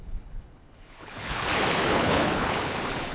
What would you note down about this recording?
Sound of the waves, Very hot weather, In the beach, Zoom H6 XY